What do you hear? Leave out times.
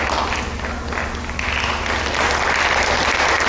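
Audience applauding.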